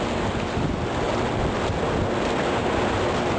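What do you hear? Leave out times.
Wind buffeting the microphone over rushing river current.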